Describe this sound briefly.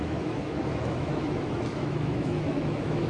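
Steady background noise of a busy open-sided hall.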